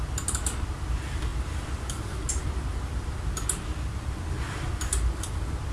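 Computer mouse buttons clicking: sharp single clicks and quick double-clicks in small groups, about nine in all, over a faint low hum.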